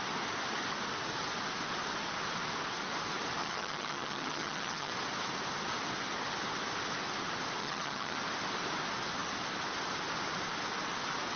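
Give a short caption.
Fast mountain river running over rocks in a riffle: a steady, unbroken rush of water.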